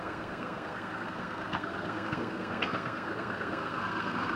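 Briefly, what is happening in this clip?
Truck engine idling steadily, a low even hum.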